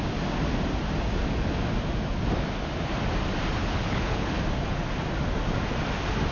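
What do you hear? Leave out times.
Steady rushing of a waterfall: a dense, unbroken noise of falling water, heavy in the low end.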